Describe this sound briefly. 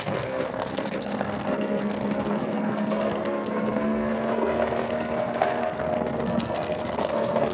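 Yamaha R1 sportbike's inline-four engine pulling hard at speed, with wind noise rushing over the onboard mic.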